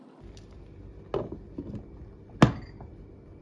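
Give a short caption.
A slotted metal skimmer and utensils knocking and scraping against a nonstick pot while rice and lentils are tossed together, with scattered sharp clinks and a stretch of quick light ticking.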